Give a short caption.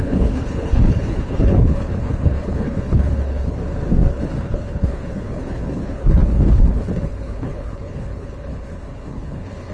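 Motorcycle engine running steadily while riding along a winding road.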